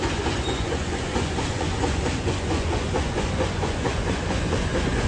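Motorcycle riding over a rough, broken road surface: a steady low engine and road rumble under a dense, fast rattling from the bike jolting over the rocks.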